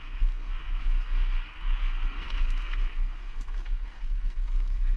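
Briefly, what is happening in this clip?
Mountain bike descending a rough dirt trail: wind rushing over the camera's microphone as a heavy steady rumble, with the tyres and bike rattling over the ground.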